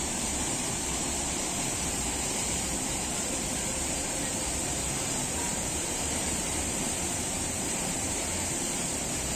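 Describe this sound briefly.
Davis Falls (Patale Chhango) in rainy-season flood, a heavy torrent plunging into a rock gorge: a loud, steady rush of falling water.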